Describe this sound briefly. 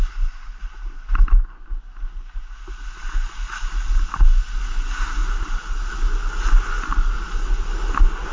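Skis sliding and scraping on snow.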